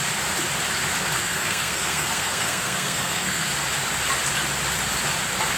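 Steady rain falling on garden foliage and a wet stone path: an even hiss, with a few louder drops ticking here and there.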